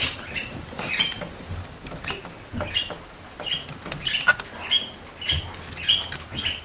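Small pet parrots (budgie and cockatiels) chirping softly in short, high notes about every half second, with scattered light clicks.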